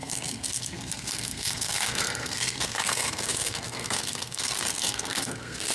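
Plastic shrink-wrap on a DVD case crinkling and tearing as it is peeled off by hand, in faint irregular crackles that die away near the end.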